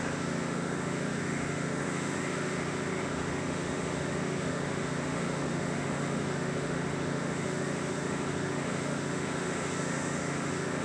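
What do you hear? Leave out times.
Pressure washer's small engine running steadily, with the hiss of the wand's water jet on the concrete sidewalk.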